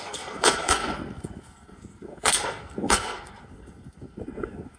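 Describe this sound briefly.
Six loud handgun shots fired in three pairs during a USPSA course of fire, with fainter pops in between.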